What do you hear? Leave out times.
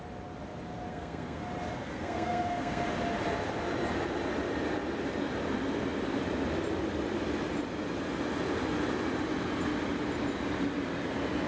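Electric-hauled freight train passing close by.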